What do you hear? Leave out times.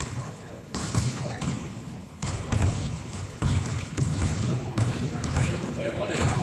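Basketballs bouncing on a hardwood gym floor: an irregular run of sharp bounces from dribbling and shots, with people talking in the background.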